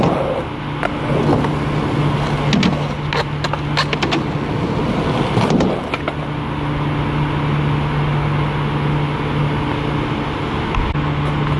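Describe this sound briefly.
Skateboard wheels rolling on concrete.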